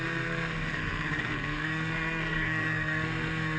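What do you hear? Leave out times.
Snowmobile engine running under way, its pitch rising and falling with the throttle.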